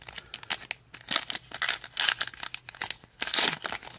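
Foil trading card pack wrapper being torn open and crinkled by hand, in short irregular rips and crinkles, the loudest near the end.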